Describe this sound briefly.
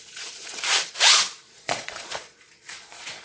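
Paper wrapping and a diamond painting canvas with its plastic film being handled and unfolded, rustling and crinkling in irregular bursts.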